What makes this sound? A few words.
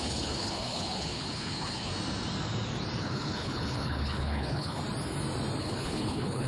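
drone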